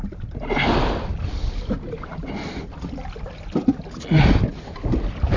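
Wind buffeting the camera microphone in gusts, over water washing against a small boat's hull, with the strongest gusts about half a second in and again near the end.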